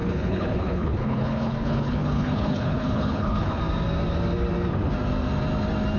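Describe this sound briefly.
BMW rally car's engine heard from inside the cabin, driven hard on gravel.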